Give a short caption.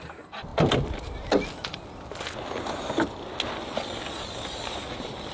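Steady road and rain noise from a Land Rover Defender driving on a wet motorway, heard from the cabin.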